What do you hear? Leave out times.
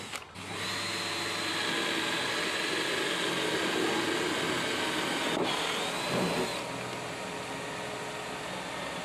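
Power drill running against a corrugated steel roofing panel in long stretches, with a steady high whine.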